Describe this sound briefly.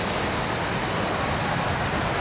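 Steady rushing noise of a thunderstorm over a city street.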